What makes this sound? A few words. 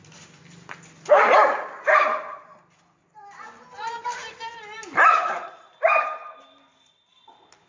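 dog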